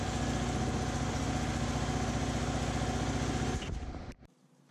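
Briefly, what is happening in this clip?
Victa Classic Cut 18-inch four-stroke petrol lawn mower engine running.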